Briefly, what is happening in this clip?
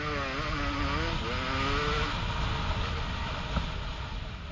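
Dirt bike engine revving up and down under the rider's throttle, its pitch rising and falling with each gear and throttle change.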